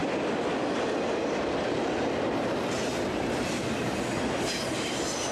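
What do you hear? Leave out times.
Double-stack intermodal container train rolling past: a steady rumble of steel wheels on the rails with scattered clicks over the rail joints, and a few brief high wheel squeals.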